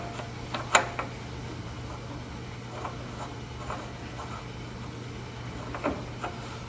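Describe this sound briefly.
Light metal clicks and ticks as a steel nose piece is handled and threaded by hand onto the quill of a Bridgeport mill head.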